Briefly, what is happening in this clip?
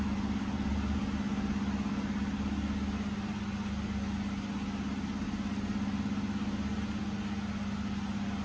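Steady low mechanical hum, unbroken throughout, with a faint rumble underneath.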